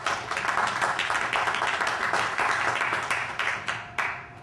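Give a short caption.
Audience applauding: a few scattered claps.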